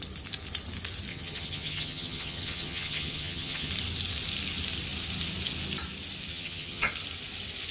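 A lump of butter sizzling and frothing as it melts in hot oil in a black pan, heated for a tadka (tempering). The hiss is steady and eases a little about six seconds in, with one brief click about a second later.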